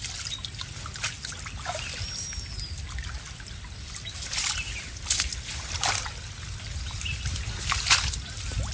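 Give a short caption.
Pond water splashing and trickling around a bamboo-framed hand net as people wading work it and lift it, water draining through the mesh, with scattered short sharp splashes.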